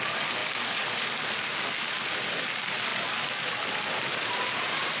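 Steady hiss of water from fountain jets splashing into a pond.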